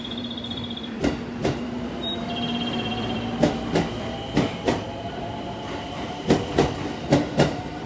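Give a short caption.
JR West 223 series 100-subseries electric train pulling out and gathering speed, its Toshiba GTO-VVVF inverter whining in tones that step and rise in pitch. The wheels click in pairs over the rail joints as the cars pass.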